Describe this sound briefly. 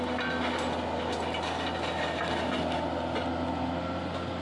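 Valmet harvester's engine and hydraulics running steadily, with scattered sharp cracks and knocks of branches and wood as the toothed brush rake on its harvester head rakes and grips slash and stumps.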